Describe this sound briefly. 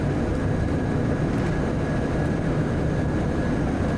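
Inside a Volvo B8RLE bus under way: the rear-mounted diesel engine's hum and road noise.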